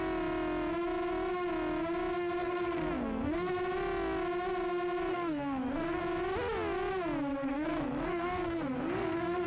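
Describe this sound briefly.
Walkera Runner 250 Advance quadcopter's brushless motors and propellers whining steadily, heard from a camera mounted on the drone.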